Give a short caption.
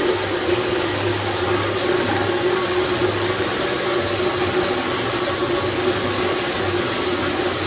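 Steady whirring of a bicycle spinning on a home trainer that drives a pedal-powered generator, with the machines it powers running, and water pouring from a tilted kettle into a bucket.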